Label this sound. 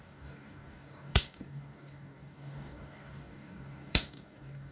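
bolt cutter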